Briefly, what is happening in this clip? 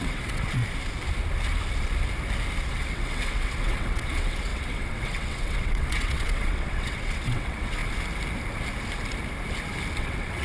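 A dragon boat under way with the crew paddling: water rushing and splashing along the hull, fairly quiet and steady, with low wind rumble on the microphone.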